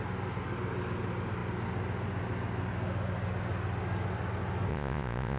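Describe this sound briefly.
Twin-turbo LS V8 engine idling steadily.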